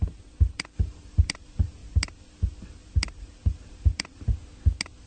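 Computer mouse clicking and its scroll wheel ticking as a document is paged through: a run of sharp clicks at uneven spacing, roughly one to two a second, with softer knocks in between.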